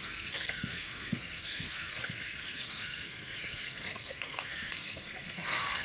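A dusk insect chorus: one steady, high-pitched trill that does not let up. Small pops and crackles from a wood campfire are scattered through it.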